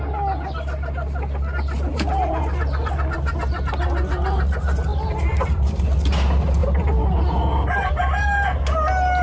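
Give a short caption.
Gamecock roosters crowing and clucking.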